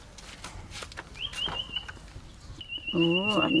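A high, thin animal call, twice: a short one about one and a half seconds in, and a longer, fast-warbling one near the end, with a woman speaking over it.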